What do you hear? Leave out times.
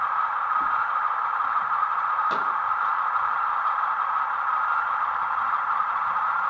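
OO gauge model train running on the layout, a steady mechanical running sound with a few faint clicks.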